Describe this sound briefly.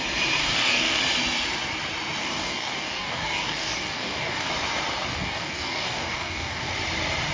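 Chiltern Railways passenger train passing at speed.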